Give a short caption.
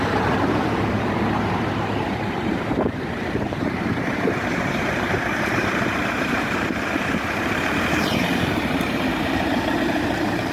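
Steady road traffic noise from passing vehicles.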